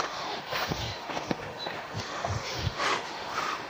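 Footsteps of someone walking on a gritty tarmac surface, a run of uneven soft impacts.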